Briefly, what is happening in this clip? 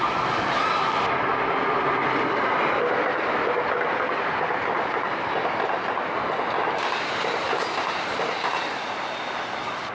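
Metro-North commuter train running through the station at speed without stopping.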